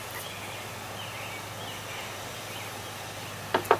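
Two quick sharp clicks, a fraction of a second apart, near the end, from a PVC fitting and primer can being handled on a table, over a quiet background with a steady low hum.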